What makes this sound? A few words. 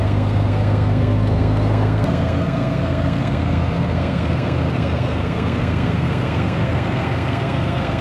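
tractor engine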